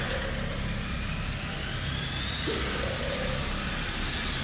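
Tamiya radio-controlled model cars racing past, over a steady rushing noise. Their motors whine and rise in pitch as they speed up, once through the middle and again near the end.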